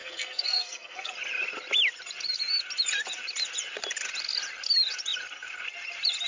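Plastic building bricks from a Ryan's World Build-It kit squeaking and clicking as they are pressed and twisted together by hand: a series of short, high, wavering squeaks with small sharp clicks between them.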